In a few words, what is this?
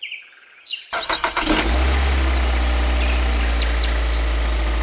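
tractor engine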